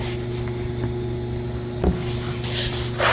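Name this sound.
pencil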